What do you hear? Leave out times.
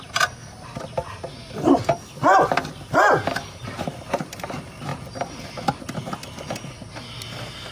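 A dog barking in short bursts.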